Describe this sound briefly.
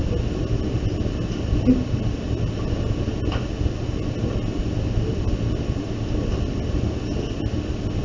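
Steady low room hum.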